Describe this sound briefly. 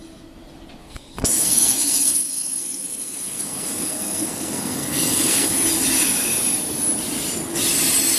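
Freight train of autorack cars rolling past, steel wheels on rail with high-pitched wheel squeal that comes and goes over the rumble.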